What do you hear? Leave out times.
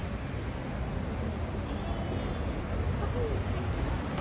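Steady rainy city-street noise: a low traffic rumble under a hiss of rain and wet pavement, slowly growing louder, with faint voices.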